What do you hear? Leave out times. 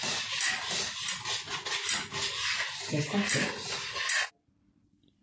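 A spoon stirring and scraping thick custard in a steel pot, with quick clinks against the metal.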